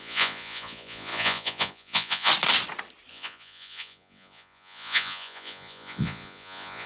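Paper and plastic gift wrapping crinkling and rustling in the hands as a present is unwrapped, in a run of sharp crackles that is loudest about two and a half seconds in. A soft thump follows near the end.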